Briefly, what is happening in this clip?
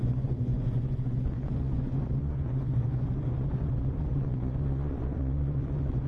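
Quadcopter drone's propellers and motors humming steadily while it hovers, a constant low drone over wind noise on the microphone.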